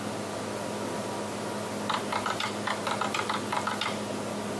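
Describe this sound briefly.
HP 54540A oscilloscope's internal relays clicking in rapid bursts as its self-test works through the acquisition, trigger and timebase circuits.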